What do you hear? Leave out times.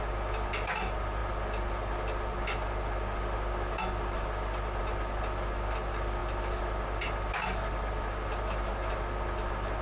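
DEC RX02 8-inch floppy disk drive clunking about a dozen times at uneven intervals, some clunks in quick pairs, while it reads the boot disk and the PDP-11/34A boots RT-11. A steady machine hum runs underneath.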